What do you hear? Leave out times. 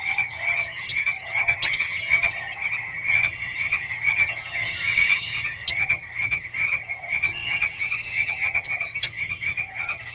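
A chorus of frogs calling: a steady, rhythmically pulsing high trill throughout.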